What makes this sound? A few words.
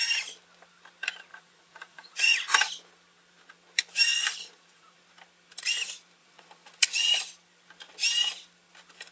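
screwdriver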